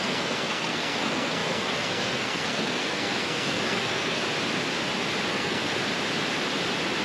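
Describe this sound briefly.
Waterfall cascading down sloping rock slabs into a pool: a steady, unbroken rush of water.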